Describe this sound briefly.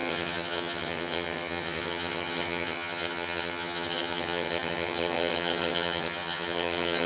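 Buell 1125R's V-twin engine running under way, under a steady rush of wind and road noise. The engine note shifts a couple of times.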